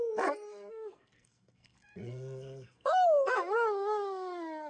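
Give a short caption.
Dog howling: a series of drawn-out, wavering howls that slide up and down in pitch.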